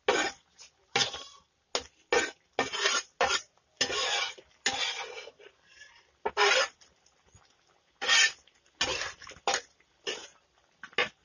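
Metal spatula scraping and knocking against a wok while stirring chicken pieces, in short irregular strokes about one or two a second, a few of them longer scrapes.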